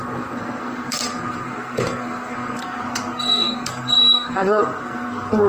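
Induction cooktop's control panel beeping twice, two short high beeps under a second apart, as its buttons are pressed to switch it on.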